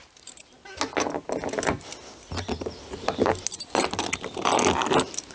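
Metal linchpins being pulled one after another from the fixings of a plastic chicken coop's roof: repeated metallic clicks and jingling, with short rubbing sounds as the pins are worked out.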